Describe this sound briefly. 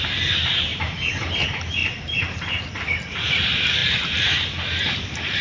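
Outdoor animal sounds.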